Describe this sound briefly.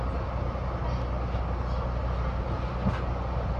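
Diesel railcar running slowly into a station, heard from the cab: a steady low engine drone with wheel and rail noise and a few sharp clicks from the wheels over rail joints and points.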